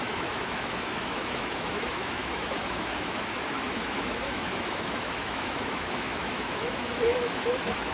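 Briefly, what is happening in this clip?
Waterfall pouring into a rock pool: a steady, even rush of water.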